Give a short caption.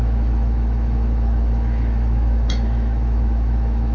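Steady low hum.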